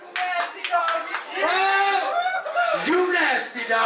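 About five quick, sharp hand claps in the first second and a half, followed by a man's voice calling out in drawn-out, rising and falling shouts.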